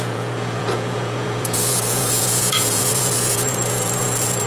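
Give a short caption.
Laser marking machine etching identification and lot codes into rocker arms.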